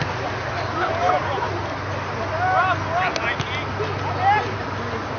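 Indistinct, distant voices of people calling out around an outdoor soccer field, short scattered shouts with no clear words, over a steady low hum.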